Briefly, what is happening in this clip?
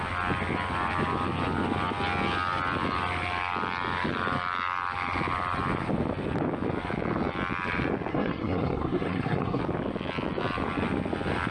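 Eurocopter AS350 B3 helicopter in flight after take-off: the steady whine of its single turboshaft engine over the continuous chop of its rotor blades.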